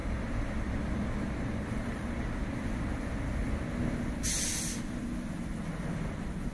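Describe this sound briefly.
Airport crash fire truck's engine and water pump running steadily while its roof monitor throws a water jet.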